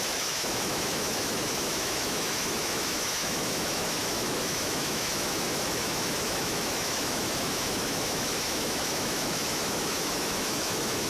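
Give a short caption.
Mascletà firecrackers going off in a dense, continuous barrage, the bangs merging into one steady roar with no single report standing out.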